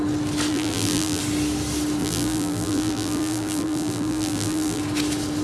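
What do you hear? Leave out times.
A paper tissue rubbing and wiping across a countertop, with a few light clicks and taps, over a steady low hum.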